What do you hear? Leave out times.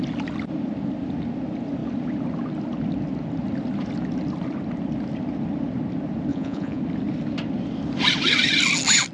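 Strong wind buffeting the microphone, a steady rushing noise, with a couple of faint clicks.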